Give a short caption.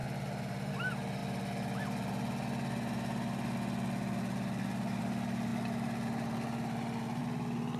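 Compact farm tractor engine running steadily as the tractor pulls a disc harrow.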